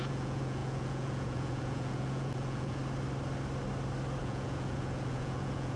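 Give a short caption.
The 1957 Cessna 180's six-cylinder Continental O-470 engine and propeller droning steadily in flight, heard from inside the cabin. A constant low hum sits under an even rushing noise, with no change in pitch or power.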